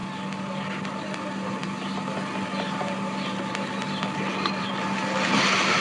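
Steady low hum under an even hiss, with a faint thin tone above it that stops about five and a half seconds in.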